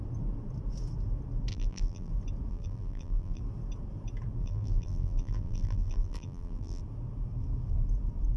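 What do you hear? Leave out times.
Road noise inside a moving car's cabin: a steady low rumble of engine and tyres that swells now and then, with scattered light clicks and ticks.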